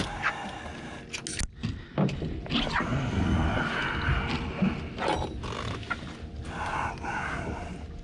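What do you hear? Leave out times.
Knocks, clicks and scrapes of fishing tackle and hands on a fiberglass boat deck, with water sloshing at the hull.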